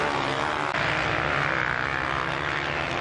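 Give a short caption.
Several motocross bikes racing on a sand course, their engine notes rising and falling over one another as they rev and shift, over a steady low drone.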